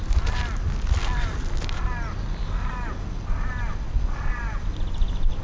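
A bird calling about six times in a row, short calls that each rise and fall in pitch, spaced under a second apart.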